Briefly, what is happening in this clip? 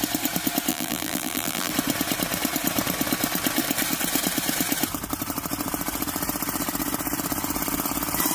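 Homemade scale-model tractor running under load as it drags a tyre through sand, with a rapid, even chugging like a small engine.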